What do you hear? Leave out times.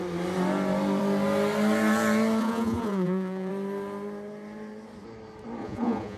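Rally car engine running hard on the approach, its pitch climbing as it accelerates through the gears and dropping as it lifts and brakes for corners, several times over.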